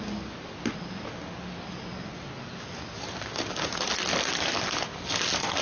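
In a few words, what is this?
plastic bag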